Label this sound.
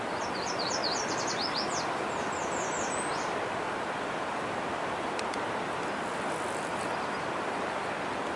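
bird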